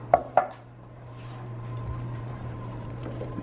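Two sharp glassy clinks close together as a glass mason jar with a metal straw is handled on a countertop, over a steady low hum.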